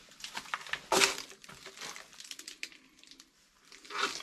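Footsteps crunching over grit and litter on a tunnel floor, with irregular crackles and one loud crunch about a second in.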